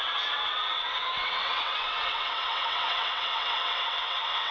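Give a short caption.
Soundtraxx Tsunami 1 sound decoder in an HO-scale Athearn Genesis SD70, playing diesel locomotive engine sound through the model's small speaker as the model runs.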